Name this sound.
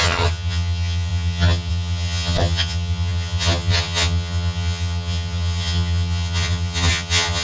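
hand saw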